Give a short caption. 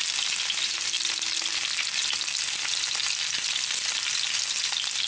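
Food frying in a hot pan: a steady, crackling sizzle.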